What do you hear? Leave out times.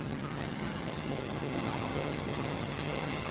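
Victorian Railways B class diesel-electric locomotives, with EMD 567 two-stroke engines, running steadily as they approach.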